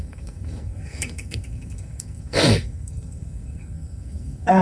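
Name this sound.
voice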